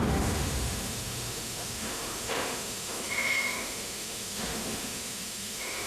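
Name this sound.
coal dumping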